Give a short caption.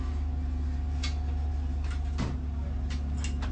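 A steady low mechanical hum underneath scattered light clicks and knocks, as hands work the fitting of a gas bottle mounted in a race car's cockpit.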